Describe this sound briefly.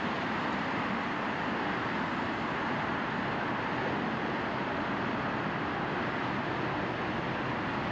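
Heavy freeway traffic, a loud, steady wash of cars and trucks passing on the lanes on both sides of an open-air rail platform in the freeway median.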